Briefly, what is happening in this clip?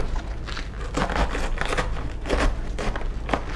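Kitchen knife cutting into a raw head of green cabbage to carve out the core: faint, irregular crunching and crackling as the blade goes through the firm leaves.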